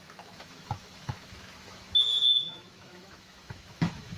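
Referee's whistle blown once, a short steady blast about two seconds in, signalling the serve in a volleyball match. A few sharp knocks come around it, the sharpest about four seconds in.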